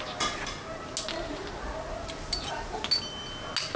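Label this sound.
hand tools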